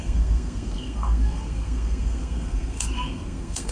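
Low rumble of a hand-held phone being handled, with a few sharp clicks near the end and a faint short chirp.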